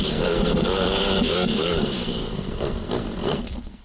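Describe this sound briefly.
Dirt bike engine revving up and down as it is ridden hard over a motocross track, its pitch rising and falling.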